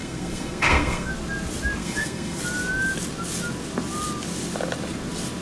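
A single sharp knock about half a second in, from the dryer's sheet-metal cabinet being handled during reassembly. It is followed by faint, thin whistle-like tones that come and go for a few seconds.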